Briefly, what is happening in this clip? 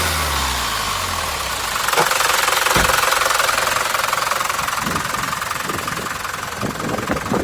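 Mitsubishi Canter truck's diesel engine running with a knocking clatter.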